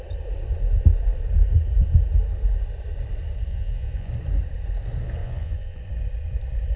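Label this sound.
water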